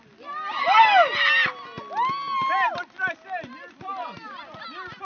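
Spectators cheering and shouting right after a goal in a youth soccer game. Many voices burst out together about half a second in, the loudest moment, and calls and shouts carry on after it.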